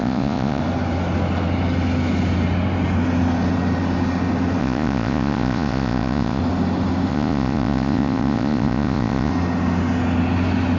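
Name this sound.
excavator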